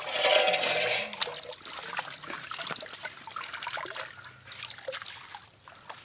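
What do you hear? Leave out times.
Water splashing and trickling as it is scooped by hand and poured over a dog standing in a basin of water.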